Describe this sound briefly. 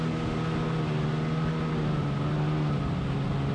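Two-stroke jet ski engine running, revving up and dropping back several times.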